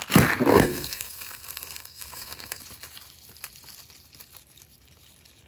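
Sharp crinkling crackles as a balloon stuffed with dry confetti sprinkles is squeezed and emptied, loudest for about a second and a half, then fainter crackles that die away into near silence.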